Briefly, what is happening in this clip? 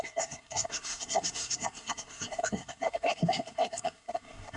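Colored pencil scribbling on a paper worksheet in fast, short back-and-forth strokes, faint.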